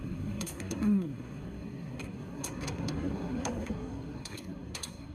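Scattered metallic clicks and ticks of a ring spanner working the nut of a screw-type bushing puller, pressing a new bushing into the lower suspension arm. A brief low sound falling in pitch about a second in, over a steady background hum.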